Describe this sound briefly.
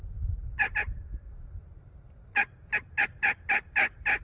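Turkey yelping, loud and close.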